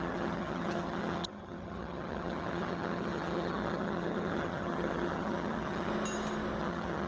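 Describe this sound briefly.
A steady machine drone with a constant low hum.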